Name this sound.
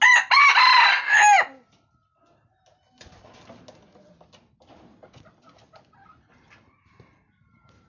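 junglefowl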